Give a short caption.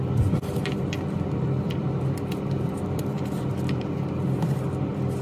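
Scattered small clicks and taps from handling an iPhone's display assembly and its small parts.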